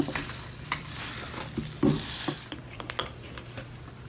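Coloured sand trickling through a small plastic funnel into a glass light bulb, a faint hiss with light scattered clicks and one sharp tap about two seconds in.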